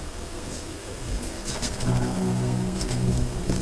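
Felt-tip marker writing on paper: short, faint scratching strokes as letters are drawn. A faint low hum comes in about halfway through.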